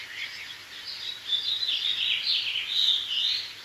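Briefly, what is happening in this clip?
Wild birds chirping and calling over forest ambience, many short, high chirps overlapping. The background changes suddenly several times as the recording is cut between scenes.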